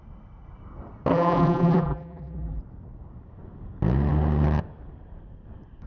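A-10 Thunderbolt II's GAU-8/A Avenger 30 mm rotary cannon firing two bursts of under a second each, about three seconds apart: a deep buzzing 'brrrt' from the gun's very fast rate of fire. A steady rush of aircraft engine noise runs between the bursts.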